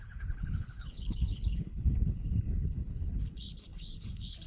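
Several small birds calling: a fast trill near the start, then higher rapid trills and repeated short, high chirps, with a steady trilling series through the second half. Beneath them is a low, uneven rumble.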